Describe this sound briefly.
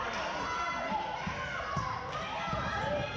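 Basketball dribbled on a hardwood gym floor, with repeated bouncing thumps, under voices of players and spectators calling out in an echoing gymnasium.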